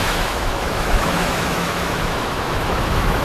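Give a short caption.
Steady wind rushing on the microphone, with a water-like hiss.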